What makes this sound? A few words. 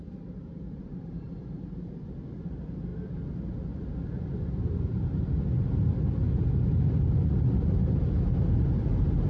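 car wash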